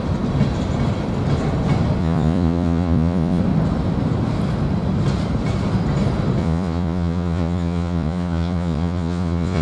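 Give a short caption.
Freight train of covered hoppers and tank cars rolling past close by: a steady rumble of steel wheels on the rails, with occasional knocks.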